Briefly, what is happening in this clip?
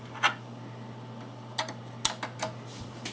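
Steady hum of a desktop computer, with a few sharp clicks and knocks as a USB cable is handled and plugged into the PC: one loud click.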